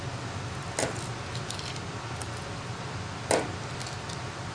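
Three small sharp clicks of small metal tools and phone parts being handled and set down during a smartphone teardown, over a steady low hum.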